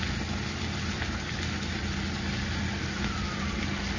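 Diced beef sizzling steadily in a hot frying pan, over a low steady hum.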